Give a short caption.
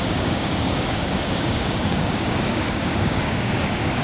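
Muddy floodwater rushing over a rocky ledge.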